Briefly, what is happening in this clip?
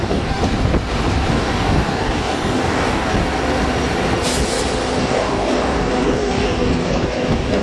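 A westbound BNSF double-stack intermodal train rolling past, its wheels running over the rails with repeated clicks.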